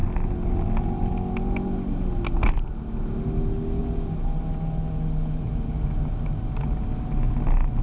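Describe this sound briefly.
Ford Focus ST engine heard from inside the cabin at lapping pace, with a steady low rumble. Its note climbs with the revs and drops back sharply a few times as it changes gear, each drop marked by a short sharp knock.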